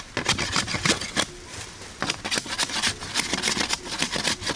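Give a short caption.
Rapid clicking, crackling and knocking of bamboo poles and brush being handled and cut.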